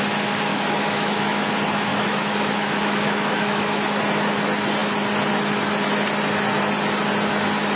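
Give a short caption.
Loud, steady industrial machinery noise: a constant low hum over a dense hiss.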